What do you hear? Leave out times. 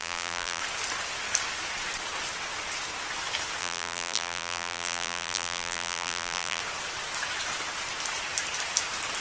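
Heavy rain falling steadily: a dense, even hiss with many scattered sharp drop ticks.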